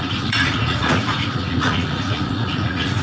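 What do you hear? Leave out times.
Hands kneading and squishing a soft ricotta, spinach and mushroom stuffing in a ceramic plate, with scattered light clicks and taps against the plate. A steady hum of kitchen equipment runs underneath.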